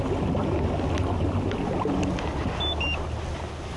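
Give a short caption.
Bow-mounted electric trolling motor running with a steady low hum and rumble.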